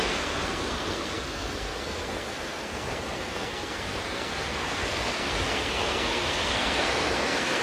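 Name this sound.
ocean waves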